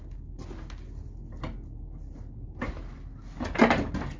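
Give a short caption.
Footsteps and scuffing on dry yard debris, with scattered short knocks and rustles; a few louder thuds.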